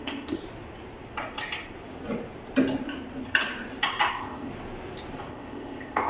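Scattered light clicks and taps of wire connectors and test leads being handled at a microwave oven's transformer wiring, irregular, with the sharpest click near the end.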